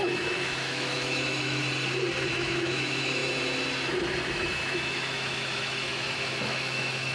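MakerBot Replicator 2 3D printer at work: its stepper motors whine in short tones that change pitch every second or so as the print head moves, over a steady low hum.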